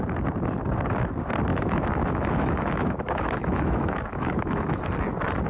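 Wind blowing across the microphone: a steady low rush of noise that swells and dips unevenly.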